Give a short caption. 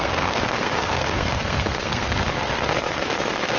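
Heavy rain pouring steadily on a Land Cruiser LJ70's body and windscreen.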